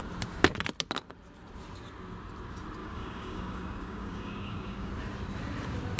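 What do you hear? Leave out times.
A few sharp plastic clicks as an OBD2 reader is pushed into the car's diagnostic port.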